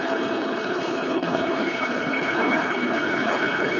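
A London Underground 1995 Stock train standing at a platform with its doors open, its onboard equipment giving a steady hum with several steady whining tones over the station's background noise.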